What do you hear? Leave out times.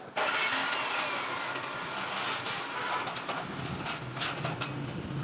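Steel grill fabrication noise.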